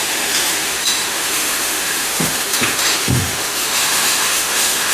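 A hot oil tempering of mustard seeds, asafoetida and turmeric sizzles steadily as boiled moong beans go into the steel pot. A few knocks of a spoon against the pot come as the beans are stirred in.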